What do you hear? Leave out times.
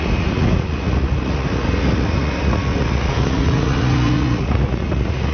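Yamaha adventure motorcycle's engine accelerating through the gears, heard from on board.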